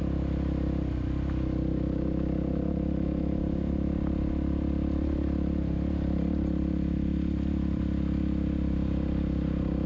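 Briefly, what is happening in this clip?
2016 Suzuki DRZ400SM's single-cylinder four-stroke engine running at a steady cruise.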